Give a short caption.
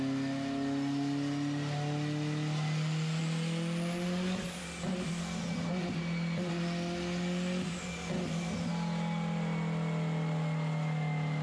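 Turbocharged Honda-engined Subaru Impreza race car running hard on a chassis dyno during a pull.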